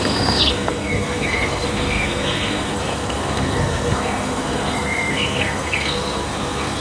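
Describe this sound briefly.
Small birds chirping and singing in short, scattered calls over a steady background hiss and a faint steady hum.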